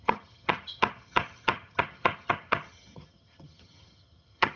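Chef's knife slicing an avocado half on a plastic chopping board: a quick run of about ten sharp taps of the blade on the board, about three a second, then a couple of fainter taps and one last loud one.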